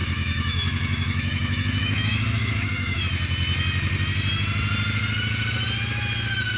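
Off-road 4x4's engine running steadily, with a high whine that slowly rises and falls in pitch.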